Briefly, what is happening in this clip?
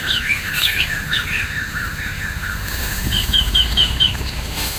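Birds chirping and calling, with many short rising chirps over steady outdoor background noise.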